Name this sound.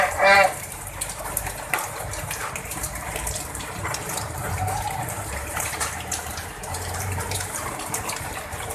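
budgerigar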